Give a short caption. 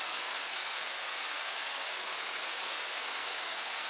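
A creek rushing over rocks: a steady, even rush of water.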